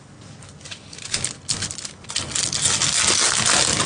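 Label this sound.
foil card pack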